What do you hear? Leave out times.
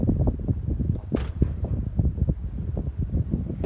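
Kominato Railway diesel railcar rolling slowly through the rail yard, its wheels knocking over the rail joints with a low rumble.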